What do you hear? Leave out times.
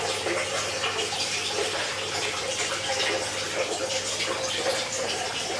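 Water in an aquarium trickling and splashing steadily, over a constant low hum.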